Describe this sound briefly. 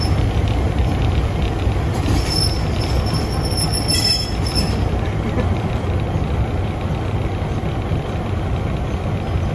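Train slowing into a station: a steady low rumble from the running train.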